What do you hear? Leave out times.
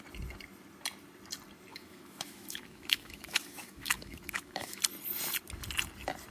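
Close-up eating of thick jjajang cup noodles.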